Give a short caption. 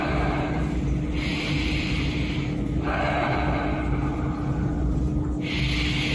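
A man sniffing a glass of lager with his nose at the rim.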